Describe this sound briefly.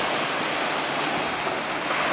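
Small sea waves breaking and washing up a sandy beach.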